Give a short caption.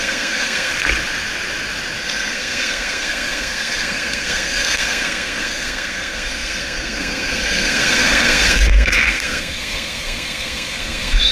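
Rushing whitewater around a kayak, heard from a camera mounted on the boat, with paddle strokes and water splashing over the microphone.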